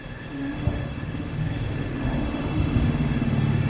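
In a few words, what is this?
vehicle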